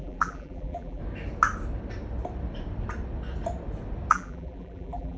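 African grey parrot imitating a ticking clock: a slow series of sharp clicks, alternating louder and softer, about one every half second to second.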